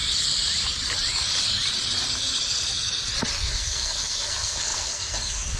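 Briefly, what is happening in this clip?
Outdoor pondside ambience: wind buffeting the microphone and a steady high hiss.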